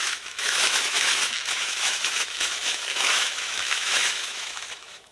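Pink wrapping crinkling steadily as hands unwrap an eyeshadow palette, dying away near the end.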